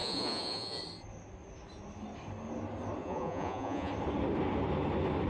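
Glasgow Subway train: high-pitched wheel squeal that cuts off about a second in, followed by the low rumble of the train running, building and loudest near the end.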